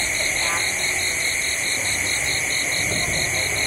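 Night insect chorus: a steady high trill with a second, higher chirp pulsing evenly about five times a second.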